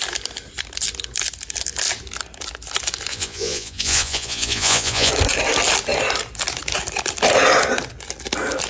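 Foil wrapper of a Pokémon booster pack being torn open and crinkled by hand: a continuous crackling, rustling tear made of many short sharp crackles, stopping near the end.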